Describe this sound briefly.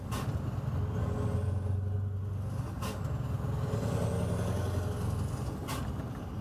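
Scania R500 V8 diesel engine with loud pipes, heard from inside the cab while driving.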